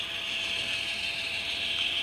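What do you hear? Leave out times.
HO-scale Alco C425 model diesel moving slowly, its newly installed TCS WOW Sound decoder playing diesel engine sound through the model's small speaker, mixed with the whir and clicking of its motor, gears and wheels on the track.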